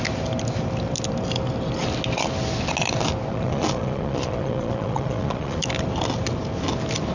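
Crunching and chewing of crispy fried pork belly (lechon kawali), heard as scattered short crackly clicks every half second or so.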